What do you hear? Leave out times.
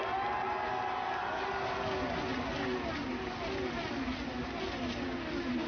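A pack of IndyCars, each with a 2.2-litre twin-turbo V6, passing at racing speed.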